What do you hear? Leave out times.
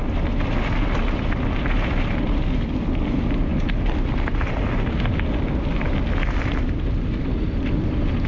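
Wind buffeting the camera microphone and bicycle tyres rumbling over a gravel road on a downhill run, a steady loud rush.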